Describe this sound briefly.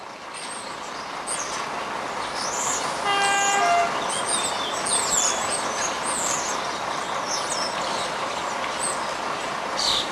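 Outdoor ambience at a railway station platform: a steady background hiss.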